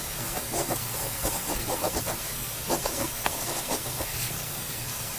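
A fine-tipped felt pen scratching across paper in short handwriting strokes, with a brief louder scratch right at the start.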